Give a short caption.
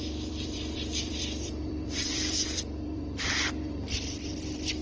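Several bursts of hissing.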